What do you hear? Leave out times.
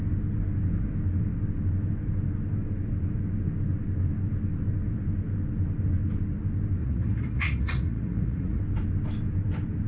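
Steady low rumble of a WSB ABe 4/12 'Saphir' electric train heard from the driver's cab.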